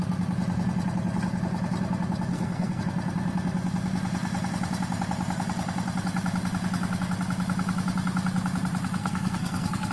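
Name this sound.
tractor engine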